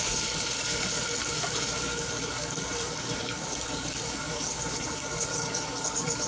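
Hot oil sizzling faintly in a saucepan with mustard seeds and dried red chillies, a soft hiss with small crackles that come more often toward the end as the seeds begin to pop.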